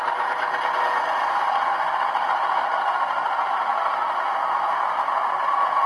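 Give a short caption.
Simulated GE Dash 8 diesel prime mover from an ESU LokSound Select sound decoder, playing through an HO scale model locomotive's small onboard speaker.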